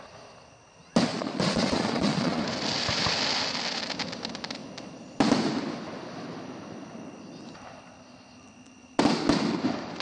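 Aerial fireworks bursting overhead: three loud bangs, about half a second in, about halfway through and near the end. Each bang is followed by a crackle that fades over several seconds.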